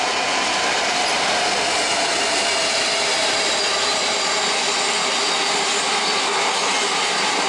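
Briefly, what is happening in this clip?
A freight train of open box wagons passing at speed.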